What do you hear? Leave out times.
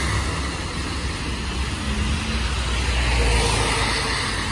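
Cars passing one after another on a wet road, their tyres hissing through the water under a low engine rumble. Three passes swell and fade.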